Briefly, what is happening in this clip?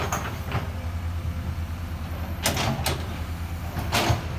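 Excavator's diesel engine running steadily, with sharp clanks and knocks now and then.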